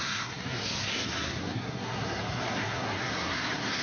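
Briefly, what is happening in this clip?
Engines of lifted 4x4 mud-bog trucks running and revving across a field, the engine note rising and falling as the trucks accelerate.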